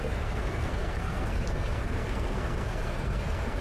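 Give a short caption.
Steady rushing water running as an unbroken background bed, with a strong low rumble beneath.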